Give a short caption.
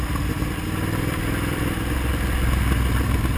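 Motorcycle engine running under way on a dirt road, its pitch rising and falling as the rider changes speed.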